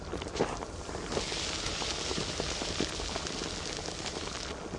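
A few light knocks, then a hot iron wok sizzling from about a second in, a steady hiss that cuts off near the end.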